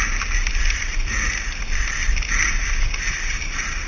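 Mountain bike rolling along a gravel track, its tyres crunching on the gravel in a rustle that swells and fades about twice a second, over a steady low rumble of wind on the bike-mounted camera's microphone.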